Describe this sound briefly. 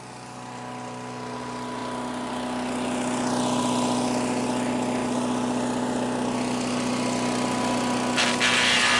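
Harbor Freight gas-engine chipper shredder running steadily.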